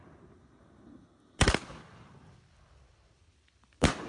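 Mammoth Ring of Fire fireworks cake firing: aerial shells breaking overhead with loud bangs, one about one and a half seconds in, then two in quick succession near the end, each trailing off in a fading rumble.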